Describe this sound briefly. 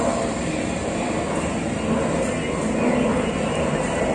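Jet airliner flying overhead: a steady rushing engine noise that slowly grows louder.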